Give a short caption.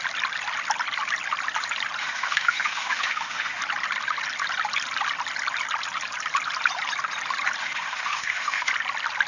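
Gentle stream flowing, a steady trickle of water that never pauses.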